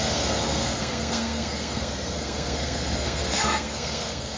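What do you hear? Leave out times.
Railway track tamping machine working.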